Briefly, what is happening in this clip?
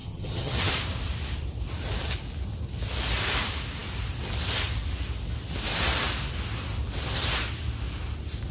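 Fan leaf rake dragged through a thick layer of dry fallen leaves on grass.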